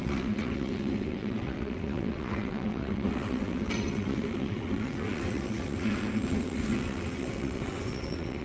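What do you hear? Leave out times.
Passenger train coaches rolling past on the rails, a steady rumble of wheels on track.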